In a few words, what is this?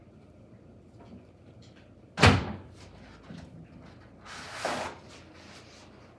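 spoon stirring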